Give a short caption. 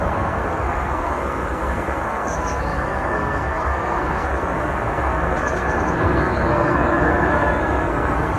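Boeing 747-400 jet engines on landing approach.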